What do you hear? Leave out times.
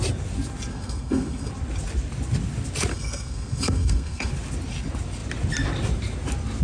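A wide flat hoof-paring blade pushed down through a donkey's hoof horn on a wooden block: a run of sharp crunching cuts and clicks, irregularly spaced, as slices of sole and wall are sheared away during a hoof trim.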